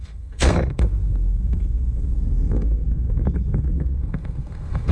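A loud slam about half a second in, then a pickup truck driving: a steady low rumble with road and wind noise, heard from the open truck bed.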